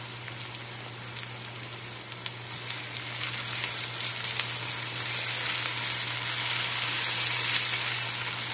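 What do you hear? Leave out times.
Sliced onions sizzling steadily in hot oil in a wok, with a steady low hum underneath.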